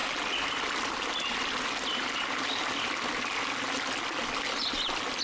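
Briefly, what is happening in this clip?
Steady trickling of running water.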